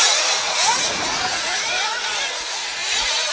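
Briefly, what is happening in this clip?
Small nitro engines of 1/8-scale off-road racing buggies, several at once, whining and rising and falling in pitch as the cars accelerate and brake around the dirt track.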